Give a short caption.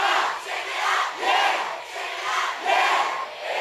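A large group of students shouting a school cheer in unison, in loud, rhythmic chanted phrases.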